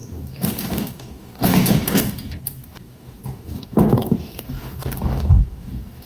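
Handling noise from a canvas-and-leather handbag being moved about: rustling and light knocks, with one sharper knock about three and a half seconds in and a few dull thuds shortly after.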